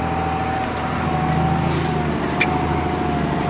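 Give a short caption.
Mercedes Unimog U1700L truck's diesel engine running as it drives up a rutted dirt track, heard from inside the cab. A steady whine sits over the engine, and there are a few sharp knocks.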